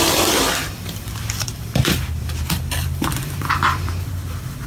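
A rotary cutter blade rolls through fabric along a ruler on a cutting mat for just under a second. About two seconds in comes a sharp knock, the loudest sound, followed by a few lighter taps and short rustles of the fabric being handled.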